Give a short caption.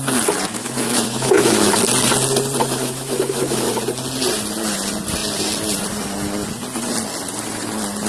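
Electric string trimmer (whipper snipper) running and cutting grass, its motor hum stepping up and down in pitch as the line meets the growth.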